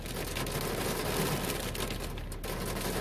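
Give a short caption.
Steady, heavy rain pelting a car's windshield and roof, heard from inside the car.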